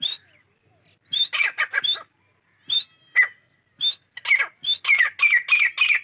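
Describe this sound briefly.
Grey francolin calling in series of sharp, high notes.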